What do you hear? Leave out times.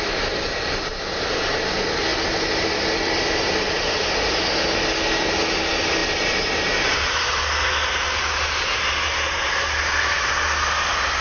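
Airbus A321-231's IAE V2500 turbofan engines running with a steady broad rush.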